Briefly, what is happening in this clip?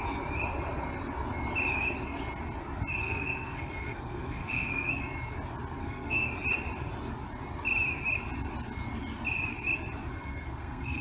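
Low, steady rumble of large tour-bus engines running while the buses manoeuvre.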